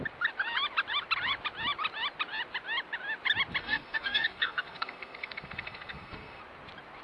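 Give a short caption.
A roost of Eurasian oystercatchers piping: many shrill calls in rapid, overlapping series, over a faint steady hiss, the squabbling of quite argumentative birds.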